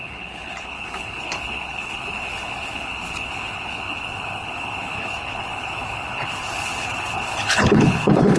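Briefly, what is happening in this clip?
Knocks and clatter of a bowfishing arrow and fish being handled in a small boat.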